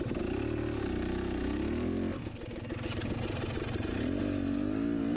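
Enduro dirt bike engine running at low revs as it is picked over rocks, the revs rising and falling with the throttle, dropping off about two seconds in and climbing again near the end.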